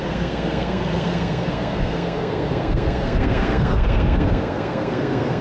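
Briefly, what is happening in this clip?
Busy city street noise: a steady traffic rumble with a low hum.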